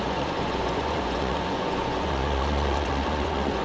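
Off-road vehicle engine idling with a steady low hum.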